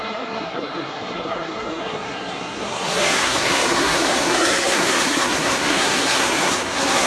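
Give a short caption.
A pack of NASCAR Cup Series stock cars with V8 engines at full throttle on a restart.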